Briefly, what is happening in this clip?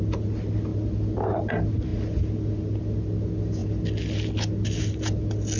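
Slime being stretched, folded and squished by hand, with faint sticky crackles throughout over a low steady background hum. A few louder handling sounds stand out.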